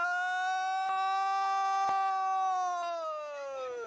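One person's voice holding a single loud note for about four seconds, steady in pitch, then sinking as the breath runs out near the end.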